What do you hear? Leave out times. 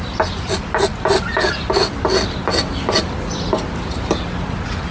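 Hand and a flat scraper rubbing and scraping grated cassava across a clay griddle while a cassava bread is spread and shaped, in short strokes that come in two runs.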